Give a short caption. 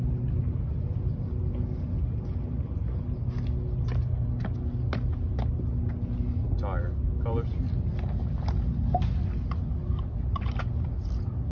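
A steady low mechanical hum, like a motor running.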